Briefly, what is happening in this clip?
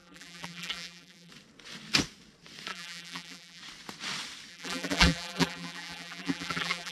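Digging into soft sandy soil: about four sharp strikes of a digging tool cutting in, with crunching and scraping of sand between them. Insects buzz around.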